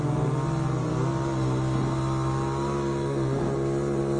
Soundscapes > Other
Vài Cưa Máy - Chain Saw
Chain saws and workers. Record use iPhone 7 Plus smart phone 2025.08.04 15:24
wood, cut, chain-saw, saw